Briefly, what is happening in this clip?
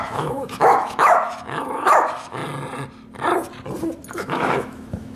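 Two small dogs play-fighting, growling and barking in short bursts.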